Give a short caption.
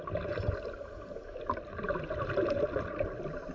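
Muffled underwater sound heard through a waterproof camera housing: water rushing and gurgling with scuba exhaust bubbles and scattered clicks.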